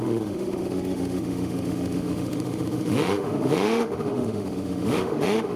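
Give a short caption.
Custom motorcycle engine idling and being revved with throttle blips.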